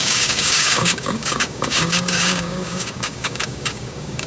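Soft rustling and rubbing of paper as a paper piece is pressed and tucked into a book page by hand, with scattered light ticks and one sharp tap at the very start.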